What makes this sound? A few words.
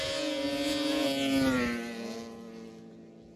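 snowmobile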